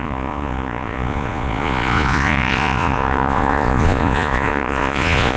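Heavy trucks passing close by on a highway one after another, their tyre roar and diesel engine rumble swelling as each goes by. The noise builds from about a third of the way in, with several rushing peaks.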